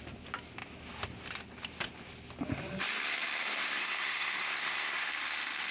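Cordless electric ratchet running steadily, spinning the lower 10 mm thermostat housing bolt, starting about two and a half seconds in. Before it come a few sharp clicks and knocks as the tool is handled and fitted onto the bolt.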